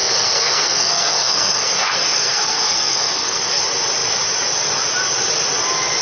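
Steady high-pitched drone of an insect chorus in forest, running on without a break, with one brief click a little over one and a half seconds in.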